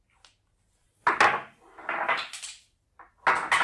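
Wooden beads clacking and rattling against each other as they are threaded onto a cord and pushed along it, in three short clusters of clatter starting a little over a second in.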